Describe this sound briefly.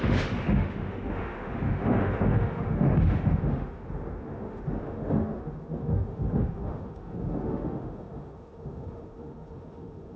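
Thunder.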